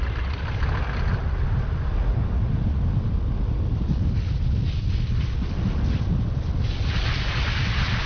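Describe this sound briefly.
Car driving on a road.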